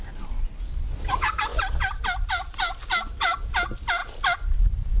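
Wild turkey yelping: a run of about fourteen quick notes, about four a second, each falling in pitch, lasting some three seconds. A low rumble of wind on the microphone runs under it.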